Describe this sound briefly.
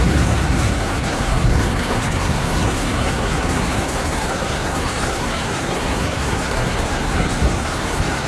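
Steady rain with low rolls of thunder.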